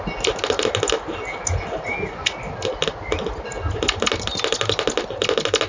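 Rotring mechanical pencil lead scratching on Bristol board in runs of quick, short strokes with brief pauses between them.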